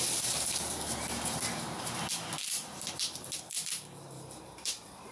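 White foam packaging bag around a boxed cutting machine rustling and crinkling as hands grip and shift it, with a run of sharp crackles about halfway through.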